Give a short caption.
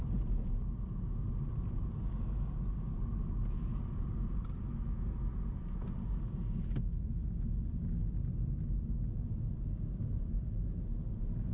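Renault Megane 4 on the move: a steady low rumble of road and engine noise.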